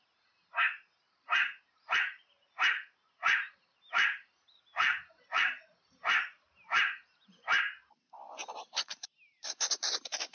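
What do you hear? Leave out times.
Meerkat calls. A fast rattling trill opens the sequence.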